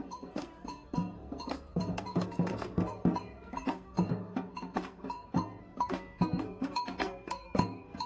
The Demonstration for Ahmed H. by Migszol (see other sounds next to this one) is forming, a samba group starts to play, shouts like 'Freedom for Ahmed'.